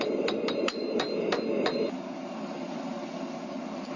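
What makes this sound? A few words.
horseshoe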